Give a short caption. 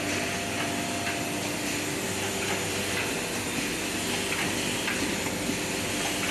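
Hohner HSB 13000 saddle stitcher running steadily: a continuous mechanical clatter of many quick clicks over constant machine noise.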